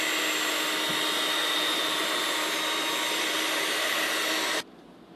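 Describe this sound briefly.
Electric kitchen mixer motor switching on, its whine rising as it spins up.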